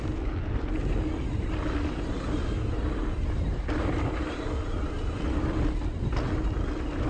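Mountain bike riding down a dirt bike-park trail: steady rumbling noise of tyres and wind with a constant buzzing tone, changing in roughness every second or two.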